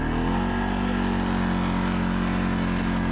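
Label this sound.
ATV engine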